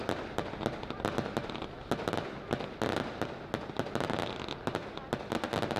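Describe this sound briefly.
Fireworks going off from a lit boat on the water.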